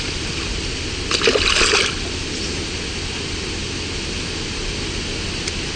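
Steady low rumble of a bass boat on the water, with a short noisy burst about one and a half seconds in.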